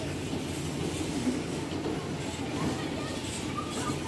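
Electric bumper cars (dodgems) running on the arena's metal floor: a steady, loud rolling rumble of the cars' wheels and drive, with a faint voice or two over it.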